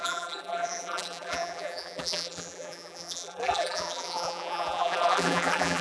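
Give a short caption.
Game sound from an indoor basketball arena: a basketball bouncing on the hardwood court, with sharp knocks and voices calling out in the echoing hall.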